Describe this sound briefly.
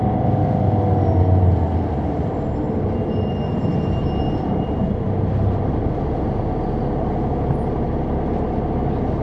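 Caterpillar C9 ACERT diesel engine of a 2004 Neoplan AN459 articulated bus, heard on board.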